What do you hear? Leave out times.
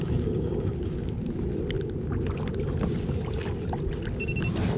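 Steady low rumble of wind and water around a kayak.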